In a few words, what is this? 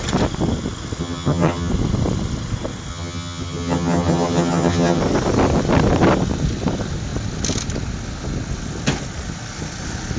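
freight train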